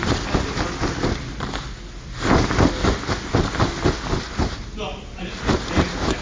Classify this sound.
Sound effects > Animals